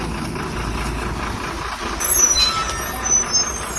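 A vehicle engine running steadily at low level, with a few faint high squeaks about halfway through.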